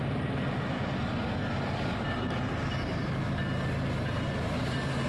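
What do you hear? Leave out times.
Canadian Pacific GE diesel freight locomotives running as they approach.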